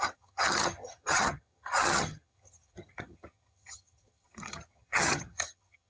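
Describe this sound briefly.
A 10.8 V cordless drill-driver running in several short bursts as it drives screws to fix a lever handle's rosette to a door.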